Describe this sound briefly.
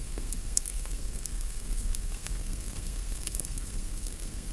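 Steady crackle of scattered small clicks and pops over a low hum.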